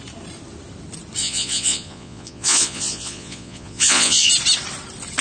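Water being pushed by hand over a metal parapet flashing, splashing and swishing in several short bursts with quiet gaps between them.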